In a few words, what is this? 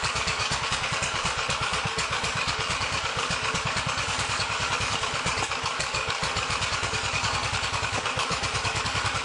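tractor engine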